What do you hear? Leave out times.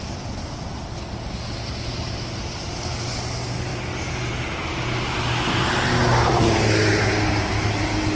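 Road traffic: vehicle engines running as vehicles pass, a low engine hum growing louder over the stretch.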